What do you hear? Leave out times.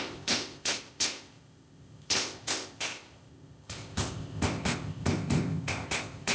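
Wooden massage tools striking the heels in quick percussive blows: first in short groups of three or four.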